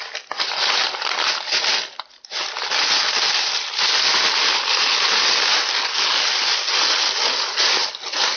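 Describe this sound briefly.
A thin plastic bag and greaseproof paper crinkling and rustling as paper-wrapped herb bundles are packed into the bag and the bag is folded around them.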